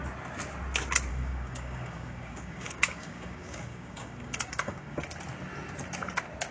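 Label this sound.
plastic cups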